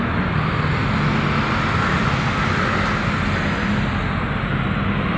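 Steady road traffic noise, an even wash of sound with no single vehicle standing out.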